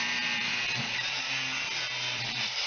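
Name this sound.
angle grinder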